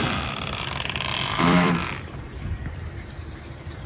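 Studio-shed door being opened and pushed through: a creak falling in pitch, a rustling scrape for about two seconds, and a short low groan near the end of it.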